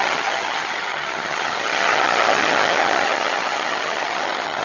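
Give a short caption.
Surf: small waves breaking and washing up a pebble beach.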